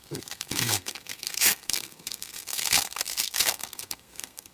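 A 2013 Panini Elite Extra Edition baseball card pack's foil wrapper being torn open and crinkled by hand, a dense run of sharp crackles that dies away about four and a half seconds in.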